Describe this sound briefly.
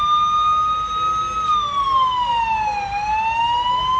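Emergency vehicle siren wailing.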